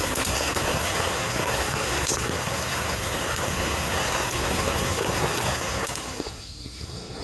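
Wood campfire burning with a steady hiss and scattered crackles, three of them sharp, loud pops. The fire sound drops away about six seconds in.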